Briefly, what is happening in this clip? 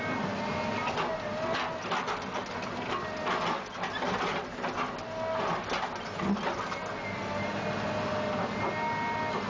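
John Deere 690 excavator's diesel engine and hydraulics working under load, heard from the cab.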